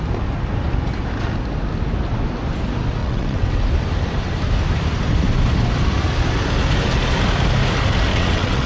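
Wind buffeting the microphone, a steady rumbling noise, with traffic in the background.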